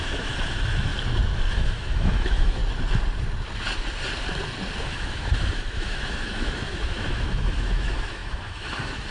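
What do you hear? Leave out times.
Kiteboard planing over choppy sea: steady rushing of water and spray along the board, with wind buffeting the camera's microphone in a gusting low rumble.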